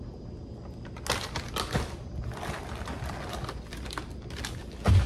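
Plastic bait packages rustling and clicking as they are handled, starting about a second in, with a louder thump near the end.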